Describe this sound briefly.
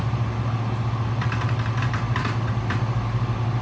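Hands handling a metal-cased power supply on a silicone bench mat.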